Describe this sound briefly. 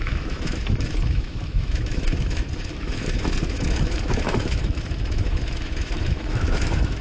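Mountain bike descending fast over a dirt and gravel trail: a steady rumble of tyres and wind on the microphone, broken by frequent rattles and knocks as the bike jolts over bumps and stones.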